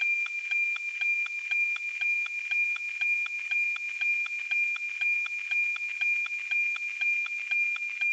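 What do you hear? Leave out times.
NOAA-19 weather satellite APT signal received with an RTL-SDR and demodulated to audio.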